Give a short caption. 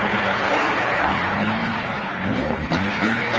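BMW E30 318is's M42 1.8-litre four-cylinder, warm, revved repeatedly while standing.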